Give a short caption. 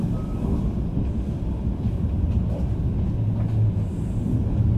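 VR double-deck InterCity train running, heard from inside the carriage: a steady low rumble with scattered sharp clicks and knocks as the wheels cross rail joints and points.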